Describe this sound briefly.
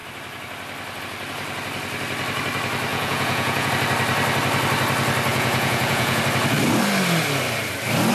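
Kawasaki Versys 650 parallel-twin motorcycle engine idling steadily.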